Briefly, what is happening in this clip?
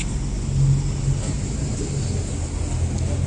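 City street traffic.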